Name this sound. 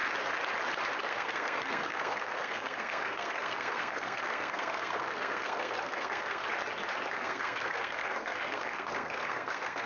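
audience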